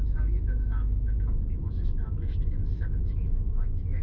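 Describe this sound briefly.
Steady engine and road rumble heard inside a moving vehicle, with indistinct voices chattering over it.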